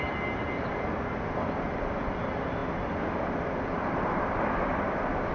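Steady outdoor background hum of a distant shipyard and town, with a faint high whine that fades out about half a second in.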